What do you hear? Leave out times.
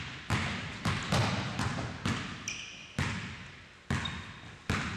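Basketball bouncing hard on a hardwood gym floor during one-on-one play: a steady run of sharp bounces with short echoing tails, mixed with many brief high squeaks of sneakers on the court.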